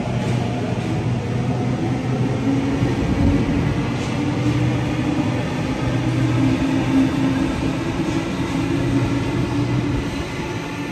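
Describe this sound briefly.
Double-deck electric passenger train pulling out of an underground station platform into the tunnel.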